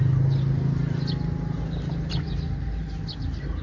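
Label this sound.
bird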